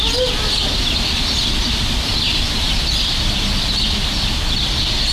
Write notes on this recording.
not so near to the cage with several owls, but close enough to hear sad voices of caged birds